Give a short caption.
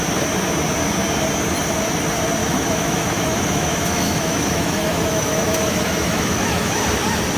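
Spiral duct forming machine running steadily, winding galvanized steel strip into a spiral-seamed round duct.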